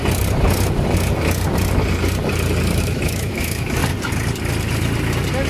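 Farm tractor's diesel engine running steadily as the tractor drives across the field.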